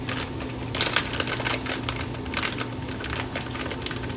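Plastic shredded-cheese bag crinkling in the hand as cheese is shaken out of it: a run of small, irregular crackles and ticks. A faint steady hum lies underneath.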